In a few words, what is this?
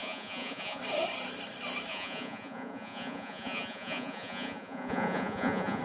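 lathe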